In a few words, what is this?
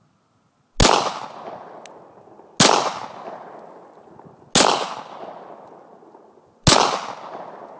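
pistol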